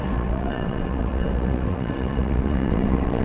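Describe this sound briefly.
GO Transit commuter train arriving behind MP40PH-3C diesel locomotive 648.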